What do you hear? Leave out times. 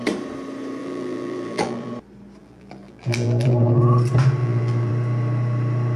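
Electric clutch motor of an industrial sewing machine humming steadily.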